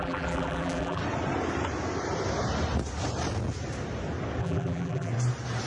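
A tall power-plant smokestack toppling in a demolition: a continuous loud rumble as it falls and crashes down, with wind buffeting the microphone.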